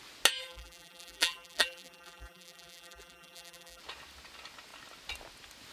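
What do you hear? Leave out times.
Serving spoon clinking against a cooking pot and plates while biryani is dished out: several sharp, ringing clinks at uneven intervals, with quieter taps between.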